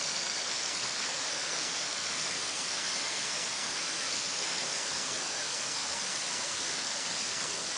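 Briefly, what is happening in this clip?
Waterfall rushing steadily, a dense unbroken hiss of falling water.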